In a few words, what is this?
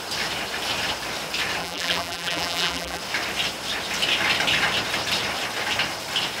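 rain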